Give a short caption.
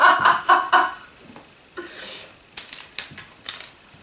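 A woman laughing.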